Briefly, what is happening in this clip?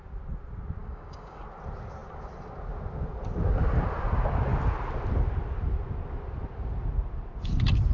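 Wind buffeting a phone microphone.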